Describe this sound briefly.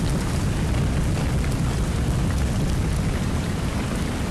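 Steady heavy rain with a deep low rumble underneath, a loud continuous wash of noise with no breaks.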